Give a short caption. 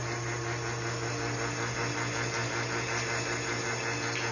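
A two-group commercial espresso machine's electric pump motor running with a steady hum while water runs through both group heads.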